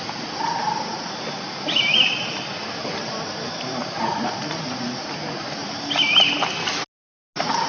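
Steady high-pitched insect chorus, with two short high chirps, about two seconds in and again about six seconds in. The sound drops out completely for about half a second near the end.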